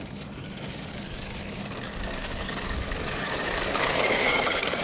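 Radio-controlled toy car driving over rough asphalt, its motor whining and wheels rattling, getting louder about four seconds in as it comes close.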